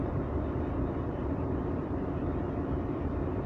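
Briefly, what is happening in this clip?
Mercedes-Benz Actros 2040 truck's diesel engine idling steadily in neutral, heard from inside the cab.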